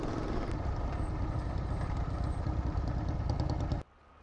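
Royal Enfield Interceptor 650's parallel-twin engine running steadily under way, with road noise. It cuts off abruptly about four seconds in, leaving a much quieter background.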